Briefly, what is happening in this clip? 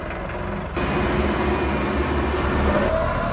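Tractor diesel engines working hard under load, pulling a heavy sugarcane trolley.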